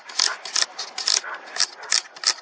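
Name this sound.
camera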